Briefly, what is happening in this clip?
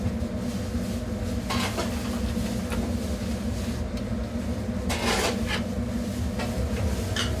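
Pork cutlet deep-frying in a large commercial fryer.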